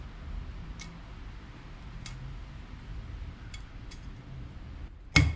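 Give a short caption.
A few light metal clicks and clinks as a ball bearing is worked by hand into its bore in a cast gearbox cover.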